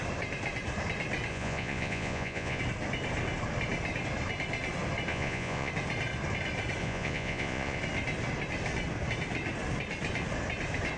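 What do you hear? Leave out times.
Freight train of rail tank cars rolling past, a steady loud rumble of steel wheels on rail with continuous clatter over the joints.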